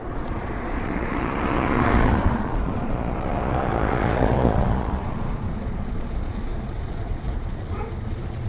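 Road traffic passing close by, two swells of tyre and engine noise about two and four seconds in, over a steady rush of wind on the microphone from the moving bicycle.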